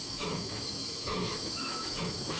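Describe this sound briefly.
Steam hissing in the cab of a 1925 La Meuse steam locomotive.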